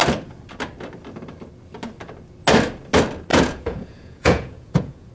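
A KitchenAid refrigerator's plastic upper cover panel being pressed up and snapped into its housing. There are a few faint taps, then about six sharp clicks and knocks in the second half, one every half second or so.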